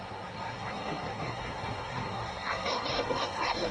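Scania lorry towing a parade float, its engine running as it rolls slowly past, over a steady background of street and crowd noise. About three seconds in, a voice calls out briefly.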